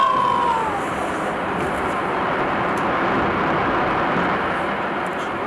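Onlookers' drawn-out, falling 'ooh' exclamations over a steady rushing noise: one in the first second and another just before the end.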